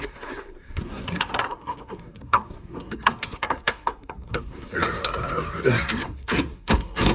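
Makita cordless driver working a bolt through a long socket extension: irregular clicks and metal knocks of the socket and tool, with the motor whirring steadily for about a second halfway through.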